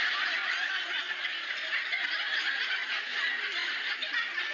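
Studio audience laughing: one long wave of laughter that peaks at the start and eases slightly.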